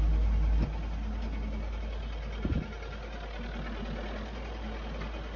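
Farm tractor's diesel engine running steadily. The sound drops in level about half a second in, and there is a single short knock near the middle.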